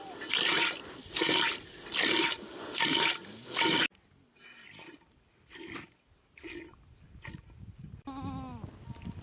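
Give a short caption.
A goat being milked by hand into an aluminium pot.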